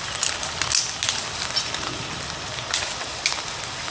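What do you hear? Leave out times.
A dog chewing on a dry dead branch: irregular sharp cracks and snaps of wood.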